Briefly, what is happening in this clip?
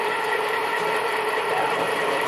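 HO-scale model locomotive's sound decoder playing a diesel engine running steadily, a constant drone with a few held tones coming through the locomotive's small onboard speaker.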